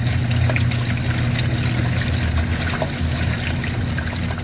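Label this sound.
drain pipe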